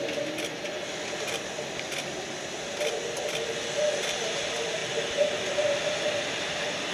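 Boeing 787 airliner taxiing with its jet engines at idle: a steady rushing hiss with a faint hum.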